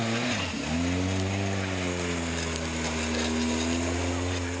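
Engine of a tube-frame off-road trial buggy working up a steep slope. The revs dip sharply a little before a second in, then pick up and hold steady.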